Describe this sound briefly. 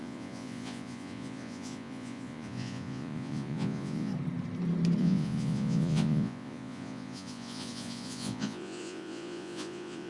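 Kitchen knife sliding and scraping on a wooden cutting board as the skin is cut away from mottled spinefoot fillets, with soft scratching and light taps.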